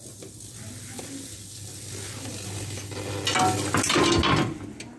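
High-voltage Lichtenberg wood-burning discharge sizzling and crackling as it creeps across wet wood, over a low steady hum and slowly getting louder. About three and a half seconds in it flares into a loud burst of crackling arcing that stops abruptly about a second later.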